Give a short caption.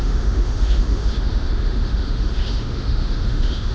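Outdoor park ambience: many short bird chirps and calls, scattered irregularly, over a steady low rumble.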